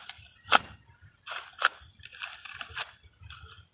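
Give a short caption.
A long-tailed macaque chewing, heard as faint, irregular crisp crunches and clicks.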